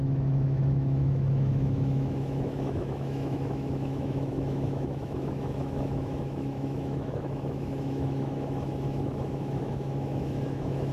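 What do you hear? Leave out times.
Motorboat engine running at a steady pitch while the boat is underway, with wind and water rushing over it.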